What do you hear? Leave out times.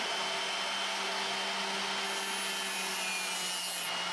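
Electric drill bit sharpener running, its cup grinding wheel grinding the relief on a drill bit clamped in the holder.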